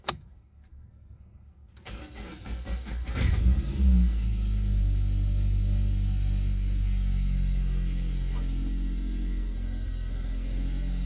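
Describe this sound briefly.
Suzuki SX4's J20A 2.0-litre four-cylinder engine started from cold: a few clicks as the key turns, a brief crank.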